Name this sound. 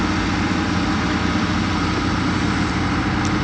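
engine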